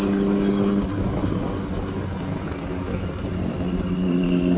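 Triumph Street Triple 675's inline three-cylinder engine at highway cruise through an aftermarket Two Brothers exhaust, heard from a motorcycle following close behind: a loud, steady drone. About a second in, the note fades under wind and road rush, then comes back a little lower in pitch near the end.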